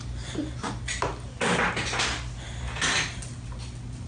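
A toddler's spoon scraping and knocking in a small bowl as he scoops food, a few short scrapes with the loudest about one and a half seconds in and another near the three-second mark.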